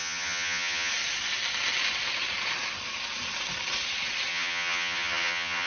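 Chicken pieces frying in curry paste and a little coconut milk, sizzling steadily as they are stirred in the hot pan.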